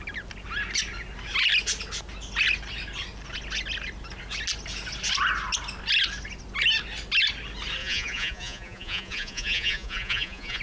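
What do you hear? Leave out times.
Budgerigar (Melopsittacus undulatus) singing.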